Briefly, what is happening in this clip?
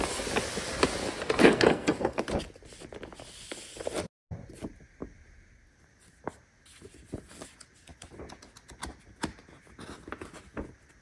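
Hands handling a LEGO set's cardboard box and paper instruction booklet.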